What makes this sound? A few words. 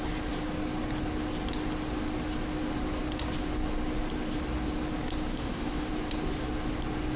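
computer mouse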